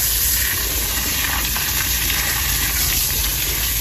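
Garden hose spraying water steadily onto a stepping-stone walkway, washing play sand into the joints between the stones.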